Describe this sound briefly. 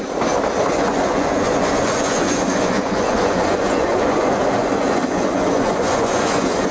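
Triple Crown RoadRailer trailers rolling past close by on their rail bogies: a loud, steady rumble of steel wheels on rail, with occasional clicks as wheels cross rail joints.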